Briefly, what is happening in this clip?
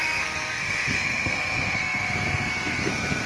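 Electric angle grinder running at speed with a steady high whine, its abrasive disc grinding along the steel of a blade forged from rebar.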